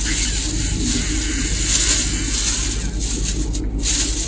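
Car engine idling, heard from inside the cabin as a steady low hum with an even hiss over it.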